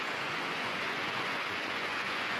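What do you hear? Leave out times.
Rushing water of a shallow rocky stream and its small cascades: a loud, steady hiss.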